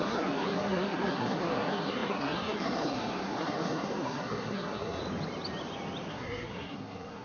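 Outdoor ambience: a steady hiss of background noise with faint bird chirps scattered through it, slowly fading out near the end.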